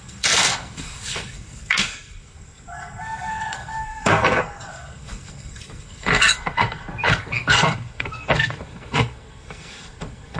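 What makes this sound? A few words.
rooster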